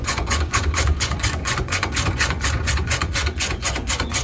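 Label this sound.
ratchet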